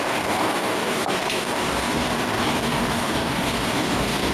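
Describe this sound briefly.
Crackling and rustling of a large bush being dragged out by a pickup truck, growing louder as it comes closer, with two sharp snaps.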